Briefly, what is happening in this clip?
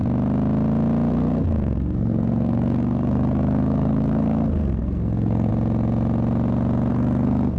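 Triumph Scrambler 1200 XC's 1200 cc parallel-twin engine, heard from the rider's seat.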